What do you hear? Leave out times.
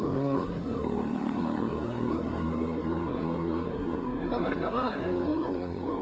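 Wind buffeting the microphone of a handlebar-mounted camera on a bicycle picking up speed along a city street.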